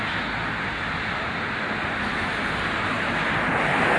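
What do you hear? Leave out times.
Cars driving past on a wet street, their tyres hissing on the rain-soaked road.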